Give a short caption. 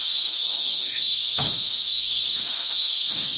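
A steady chorus of insects, a dense, high, unbroken buzz. A few faint knocks sound now and then.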